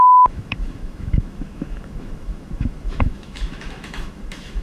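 A loud, steady single-pitch censor bleep cuts off about half a second in. It is followed by scattered light clicks and knocks and some soft rustling of handling and movement in a small room.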